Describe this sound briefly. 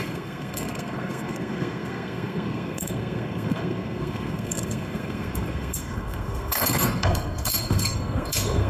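Hand crimpers working a 3/16-inch ferrule onto stainless steel wire rope.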